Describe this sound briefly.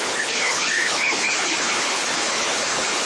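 Steady rush of running water, like a stream.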